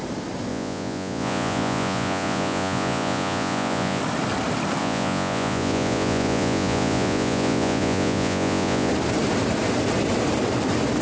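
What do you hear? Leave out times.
Shallow rocky river running over and between boulders.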